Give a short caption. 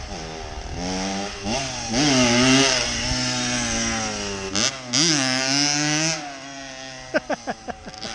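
Kawasaki KDX80 two-stroke dirt bike engine revving hard up and down repeatedly as the rider works the throttle and clutch to pop power wheelies.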